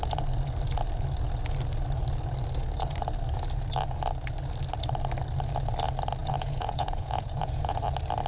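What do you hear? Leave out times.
Wind buffeting a moving camera's microphone as it rides a cross-country course, with steady rumble and tyre noise and a stream of small clicks and rattles from the bumpy trail.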